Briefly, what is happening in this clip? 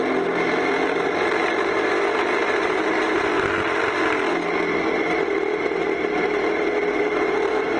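Volvo 240 estate banger-racing car's engine running hard, heard from inside the stripped cabin with loose panels rattling.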